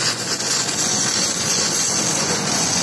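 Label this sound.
welding arc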